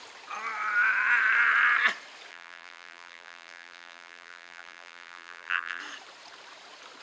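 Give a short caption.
Shallow mountain stream running steadily over rocks.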